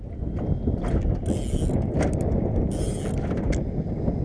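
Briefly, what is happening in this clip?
Wind rumbling over the microphone while a spinning reel is cranked against a heavy fish, with fine clicking from the reel.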